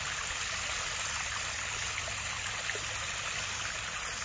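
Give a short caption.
Water running and trickling steadily into a backyard koi pond.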